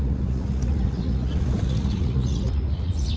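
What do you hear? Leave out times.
Small birds chirping.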